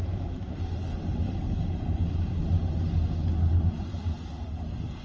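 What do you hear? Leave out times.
Trawler-style motor yacht running past under power: a steady low engine drone with the rush of its bow wave and wake, and wind buffeting the microphone in gusts.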